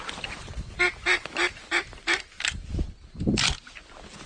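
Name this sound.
duck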